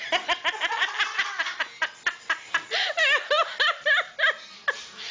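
High-pitched giggling and laughter: a quick run of short laughs, rising again about two and a half seconds in.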